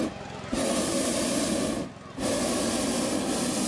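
Hot air balloon propane burner firing in long blasts, shut off briefly twice, about a third of a second in and again about two seconds in, each gap under half a second.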